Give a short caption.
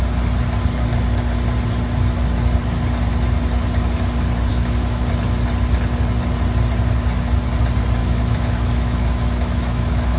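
Aquarium pump humming steadily, a constant low drone with one clear steady tone in it.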